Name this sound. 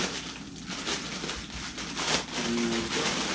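plastic bag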